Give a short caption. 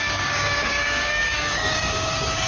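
Electric angle grinder fitted with a wool buffing pad, running steadily while polishing a car's painted body panels: a steady motor whine that wavers slightly in pitch, over the rub of the pad on the paint.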